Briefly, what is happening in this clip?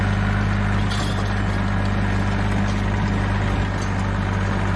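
Kioti CK3510 SE tractor's three-cylinder diesel engine running at a steady speed while driving a PTO rotary tiller through garden soil, with a loud, even hum and a few light clinks here and there.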